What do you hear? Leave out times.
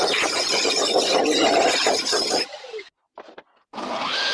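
A handheld power sander runs across the face of a hardwood end-grain cutting board.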